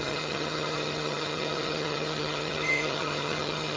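Steady electrical hum from the workbench, with one short, high beep from a multimeter about three seconds in as its probe touches a diode on the diode-test setting.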